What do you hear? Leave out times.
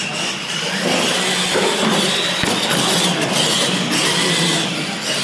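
Radio-controlled monster trucks racing across a concrete floor, their electric motors and gears giving a high whine that rises and falls again and again as the trucks accelerate and slow.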